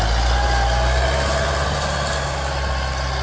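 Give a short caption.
Kubota farm tractor's diesel engine running steadily with a low drone.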